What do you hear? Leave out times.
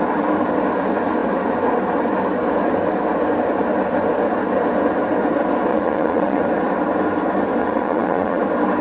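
Whirlpool front-loading washing machine running with a loud, steady, unbroken noise. The owner believes the noise is a bad bearing.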